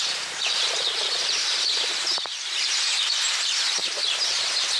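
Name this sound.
birds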